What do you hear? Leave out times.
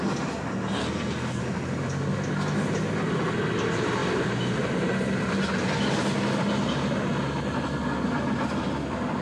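Steady rumble of a moving vehicle with a continuous clatter of rattles, as heard from inside it while it drives along a street.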